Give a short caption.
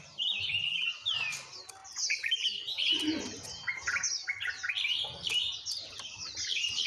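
A chorus of several songbirds chirping and singing at once: fast, overlapping high chirps and short trills, with no break.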